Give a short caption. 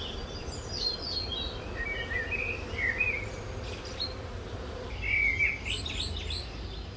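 Several wild songbirds singing in short, scattered phrases and quick trills over a steady low rumble.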